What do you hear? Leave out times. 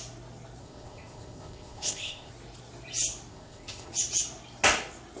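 Metal frame of a folding rollaway bed being handled and folded: a run of short scrapes and rustles with metallic clanks.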